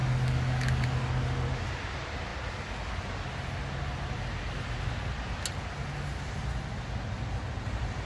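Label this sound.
machine hum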